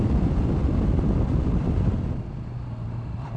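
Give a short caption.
2016 Honda VFR1200X Crosstourer's 1200cc V4 engine pulling the bike along a road over steady wind and road noise.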